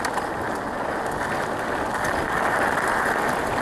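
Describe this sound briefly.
Tyres rolling over a gravel and dirt track: a steady crunching hiss with scattered clicks and knocks from the ride over the stones.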